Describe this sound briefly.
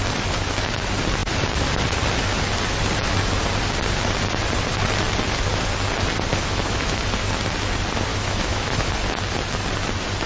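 Steady hiss over a low hum, with scattered clicks and pops.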